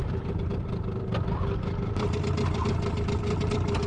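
Small outboard motor idling steadily, with an even fast ticking coming in about two seconds in.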